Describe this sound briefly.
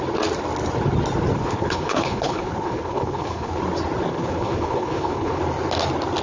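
Imitation metal jewellery (a stone-set pendant and earrings) being handled, giving a few light clicks and clinks.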